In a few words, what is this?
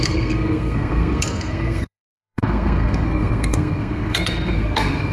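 metal parts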